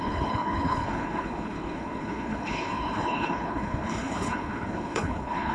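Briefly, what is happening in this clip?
Tamiya Scania radio-controlled truck running.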